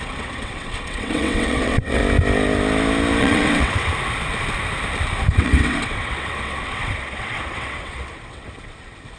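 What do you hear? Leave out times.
KTM 300 XC-W two-stroke dirt bike engine revving in short bursts with throttle-off gaps between them, over wind rushing on the helmet-camera microphone.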